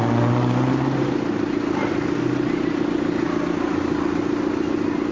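A motor vehicle engine running with a steady low hum, its lowest tone strongest for about the first second and then easing off.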